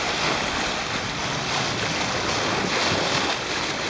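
Sea water rushing along the bow of a sailboat under way, with wind buffeting the microphone: a steady, even rush of noise.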